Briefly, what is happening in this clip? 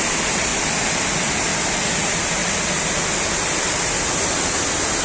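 Steady rush of falling water from a large waterfall and the river rapids below it.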